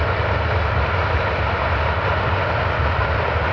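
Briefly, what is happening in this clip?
A long freight train's open wagons rolling past on the rails, a loud, steady rumble of wheels and running gear.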